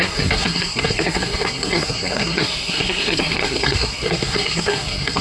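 Footsteps of several people walking down a dry dirt trail: uneven scuffing and crunching steps, two or three a second.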